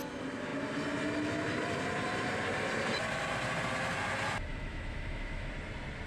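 Car wheels spinning on the steel rollers of a roll-and-brake test rig, with a whine that rises slowly in pitch as the rollers speed up. About four and a half seconds in, the sound changes abruptly to a lower, steady hum and rumble.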